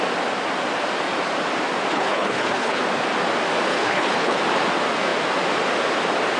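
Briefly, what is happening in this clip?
Small waves breaking and washing up a sandy beach.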